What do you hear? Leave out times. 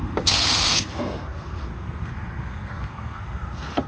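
Gravity-feed spray gun on a compressed-air hose spraying epoxy primer in a series of trigger pulls.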